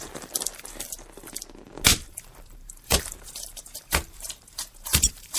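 A series of sharp knocks about once a second, starting about one and a half seconds in, one of them doubled, with fainter clicks between.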